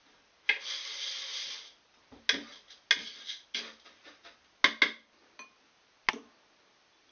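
A metal fork clicking and scraping against a plastic bowl and dishes while chicken pieces are dipped in beaten egg and turned in crushed pretzel-stick crumbs. A rustling scrape of about a second comes near the start, then a string of sharp clicks.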